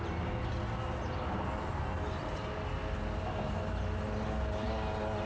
stairs to the riverfront from Koroška cesta, Maribor, Slovenia - local ambiance with cafe and bridge
from this vantage point overlooking the river, sounds from the local housing estate, the café within it, and traffic from the bridge over the river in the distance were all audible
16 June 2012